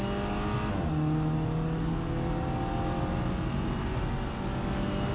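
Audi A4 B9's turbocharged 2.0 litre four-cylinder (Gen 3) with a catless downpipe and a Vibrant Street Power muffler, heard from inside the cabin while accelerating under load. The engine note rises, drops with an upshift about half a second in, then climbs steadily again in the next gear.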